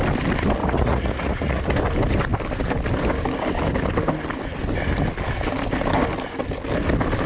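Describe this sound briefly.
Steady wind rush on the microphone from a mountain bike rolling along a dry, rocky dirt trail, mixed with the noise of the tyres over dirt and loose stones.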